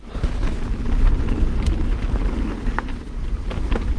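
Mountain bike rolling quickly down a dry dirt singletrack: tyres rumbling on the dirt, with wind buffeting the helmet-mounted camera microphone. It builds within the first second and then stays loud and steady, with a few small clicks.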